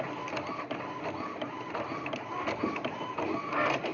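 Epson EcoTank ET-7700 inkjet printer printing: the print-head carriage whirs back and forth in a regular rhythm about twice a second, with small mechanical clicks.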